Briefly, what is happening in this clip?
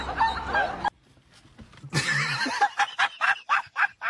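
A dog yelping and whimpering in wavering cries over a low rumble, cut off suddenly.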